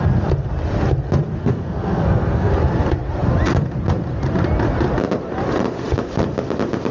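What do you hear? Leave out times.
Fireworks going off in a dense run of bangs and crackles, with people's voices underneath.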